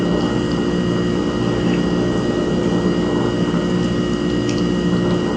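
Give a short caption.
A cat eating dry kibble out of a hand, with a few faint crunches, over a steady hum with high, constant tones.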